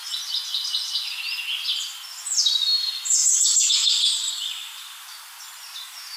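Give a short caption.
Birds chirping and singing, many short calls overlapping, with several louder spells and quieter stretches between.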